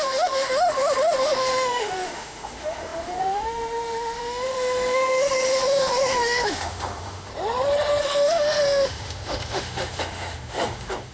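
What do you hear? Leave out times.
RC speedboat's 4,000 kV brushless electric motor running at speed: a high whine that wavers and glides up and down with the throttle over three runs.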